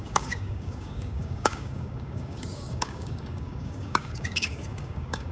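Pickleball paddles striking a plastic pickleball in a rally: a series of sharp pops about a second or so apart, with fainter clicks between them.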